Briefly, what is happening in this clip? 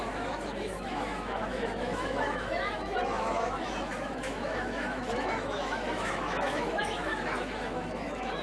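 Many people talking at once in a large hall: steady, overlapping chatter with no single voice clear.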